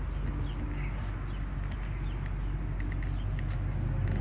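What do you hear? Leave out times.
Outdoor background.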